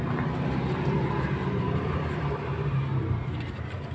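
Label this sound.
engine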